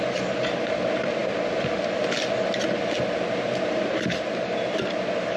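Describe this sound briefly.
Scattered small clicks and taps from handling a plastic multimeter case and its battery and fuse covers.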